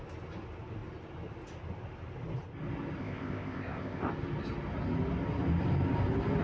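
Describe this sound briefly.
Inside a city bus under way: the engine runs and the body and fittings rattle.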